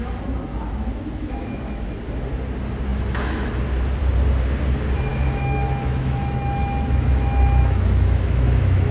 post office, Slovenska cesta, Ljubljana - post office ambience
walking around in the main post office
(Sony PCM D50, DPA4060)